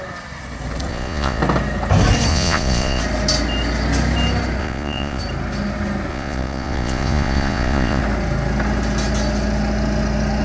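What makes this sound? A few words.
forklift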